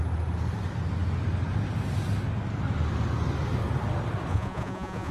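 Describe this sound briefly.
Jeep Wrangler engine idling: a steady low rumble.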